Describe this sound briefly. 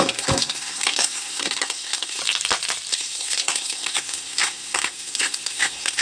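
Food frying in a pan over a cooking fire.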